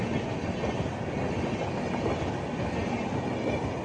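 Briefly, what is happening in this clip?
Express passenger train passing close by at speed: a continuous rumble with wheels clattering over the rail joints as coach after coach goes past.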